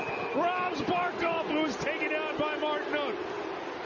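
A man's commentary speech over steady arena crowd noise, with a few short sharp knocks.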